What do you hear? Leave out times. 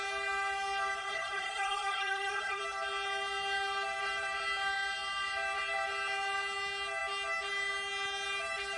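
Fire engines' horns sounding together in one long, unbroken, steady chord, the fire brigade's salute at a firefighter's funeral.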